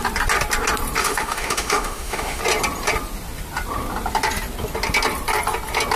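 Irregular sharp clicks and knocks, often several a second, from a climber scrambling up bare rock.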